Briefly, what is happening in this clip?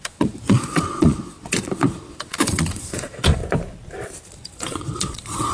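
Screwdriver probing in the back of a Ford Focus Mk2 steering wheel, giving irregular small metallic clicks, taps and scrapes as it feels for the spring-wire clip that holds the driver's airbag in place.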